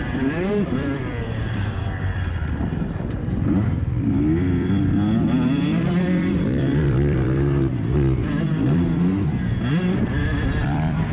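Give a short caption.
KTM 150SX two-stroke single-cylinder dirt bike engine being ridden hard, its pitch rising and falling over and over as the throttle is opened and shut and gears change.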